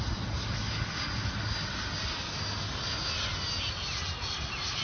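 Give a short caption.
The 105 mm electric ducted fan of an HSD F-16 Thunderbird RC jet on a 12S battery, flying high and distant: a thin high whine over a rushing hiss.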